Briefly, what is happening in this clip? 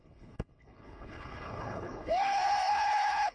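Wind rushing over the microphone, building up.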